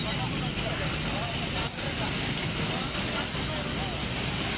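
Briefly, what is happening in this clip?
An engine running steadily, with indistinct voices of people talking over it.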